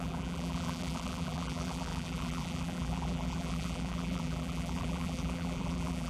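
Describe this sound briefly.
John Deere 6330 tractor's six-cylinder diesel running steadily under load, powering a Welger RP 245 round baler baling haylage.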